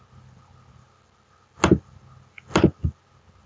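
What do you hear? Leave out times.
Computer mouse clicking: about ten short, sharp clicks at uneven intervals, several in quick pairs, with near silence between them.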